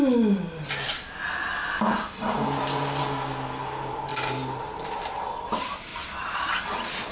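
A woman's voice sliding down in pitch, followed by a few sharp knocks about one and a half seconds in and a steady, low held tone lasting a few seconds.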